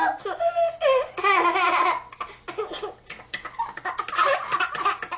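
An 11-month-old baby laughing, with a woman laughing along: a few longer laughs, then a string of short quick ones.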